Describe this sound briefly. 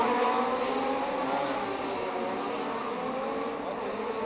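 Legends race cars' Yamaha motorcycle engines racing round a street circuit, several engines at once revving and changing pitch through gears and corners.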